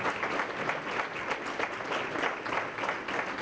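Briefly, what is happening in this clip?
Audience applauding: a dense, even patter of many hands clapping.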